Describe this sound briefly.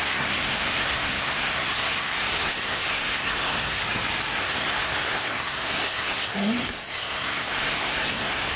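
Pumpkin gnocchi, cherry tomatoes and baby spinach sizzling in olive oil in a frying pan, stirred as the spinach wilts. The sizzle is a loud, steady hiss.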